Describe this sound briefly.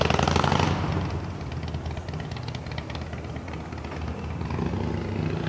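Road traffic: several motor vehicles pass close by one after another, each rising and fading away.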